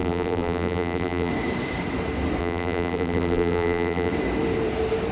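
Kintetsu 80000 series 'Hinotori' limited express electric train running into an underground station platform: a steady rumble and hum from the passing cars, with a thin high wheel squeal through the middle.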